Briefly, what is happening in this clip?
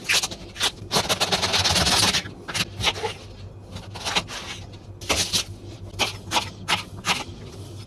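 Irregular clicks and knocks of kitchen utensils and food being handled.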